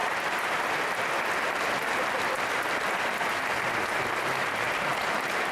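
Large audience applauding, a steady, dense clapping.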